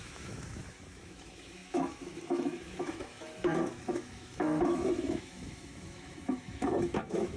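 Chicken and vegetables sizzling in oil and water on a Blackstone steel griddle. Several times, starting about two seconds in, metal clanks and scrapes against the griddle top ring out loudly over the sizzle.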